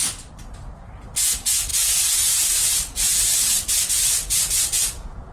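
Compressed-air paint spray gun spraying the Chevy 327 engine, hissing in trigger pulls: a short blip at the start, one long pass of about a second and a half, then a string of shorter passes.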